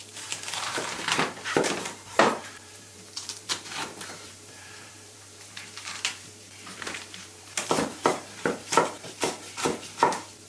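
Chef's knife chopping lettuce on a wooden chopping board: the blade knocks on the board with the crunch of the leaves. A few scattered cuts come first, then a quick run of about seven chops a little past the middle.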